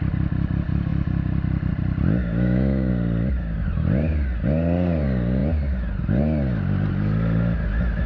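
Triumph Street Triple R's three-cylinder engine, fitted with a Yoshimura exhaust, running low and steady, then revving up and dropping back about four times from about two seconds in.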